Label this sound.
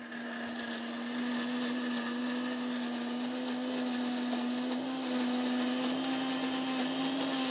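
mixer grinder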